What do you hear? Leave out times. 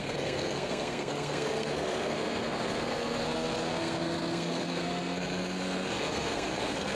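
Race car engine under hard acceleration, heard from an onboard camera: its pitch climbs steadily through each gear and drops back at the upshifts, several times over. Heavy wind rush runs under it the whole time.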